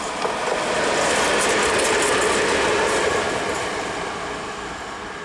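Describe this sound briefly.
ET42 two-section electric locomotive running light.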